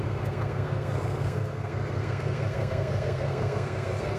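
Charter fishing boat's engine running with a steady low drone.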